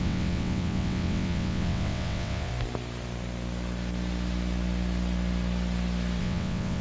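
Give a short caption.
Steady electrical hum with a buzz of several pitches over loud hiss, the noise of an old videotape transfer. It stays level throughout.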